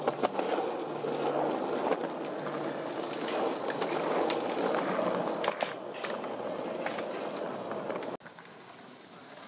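Skateboard wheels rolling on concrete, with a few sharp clacks of the board hitting the ground about five and a half seconds in. Near the end the loud rolling cuts off abruptly and gives way to fainter rolling.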